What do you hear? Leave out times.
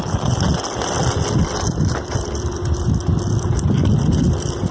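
Bicycle rolling along a paved path, its freewheel ratcheting and the frame rattling, with irregular clicks and knocks throughout.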